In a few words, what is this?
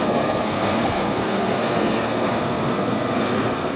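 jet airliner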